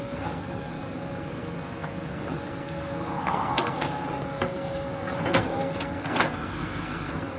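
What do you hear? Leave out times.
JCB 3DX backhoe loader's diesel engine running steadily under hydraulic load as the backhoe digs soil, its pitch wavering with the work. Sharp clanks and knocks from the bucket and arm are scattered throughout.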